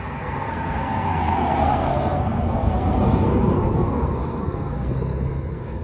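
A road vehicle driving past: its noise swells, peaks about two and a half to three and a half seconds in and fades away, with a tone that drops in pitch as it goes by.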